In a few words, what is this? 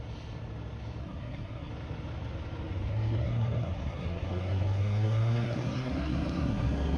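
semi truck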